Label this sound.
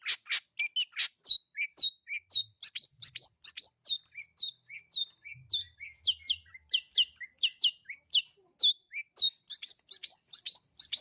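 shrike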